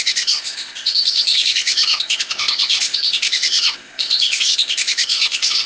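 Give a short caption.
A flock of whistling ducks (belibis) calling, played as a lure recording: a dense, continuous chorus of high-pitched whistled chirps.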